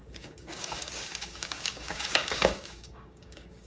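A sheet of wax paper crinkling and rustling as it is pushed into an open hardcover book and creased by hand, with scattered light ticks and taps of paper and pages.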